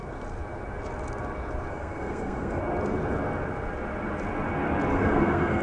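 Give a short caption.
A distant airplane's low drone, slowly growing louder.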